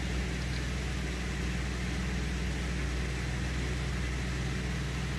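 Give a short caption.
Steady low hum of background noise.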